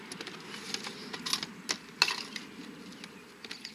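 Light clicks and clatters of cooking utensils and a plastic organizer tray being handled and shifted, a handful of sharp ticks scattered irregularly through.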